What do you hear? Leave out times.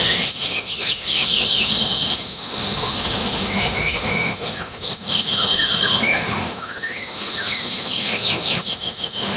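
A dense chorus of small caged birds singing in an aviary: rapid high trills and chirps, one short phrase after another without a break.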